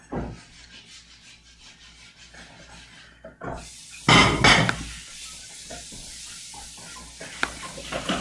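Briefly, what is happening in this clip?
Intermittent household clattering and knocking.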